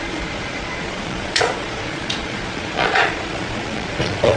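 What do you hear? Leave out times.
Metal fork and kitchen scissors clinking and scraping against a steel wok as food is cut up in the pan.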